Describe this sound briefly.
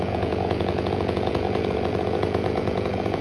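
Gas chainsaw cutting through a large tree trunk section.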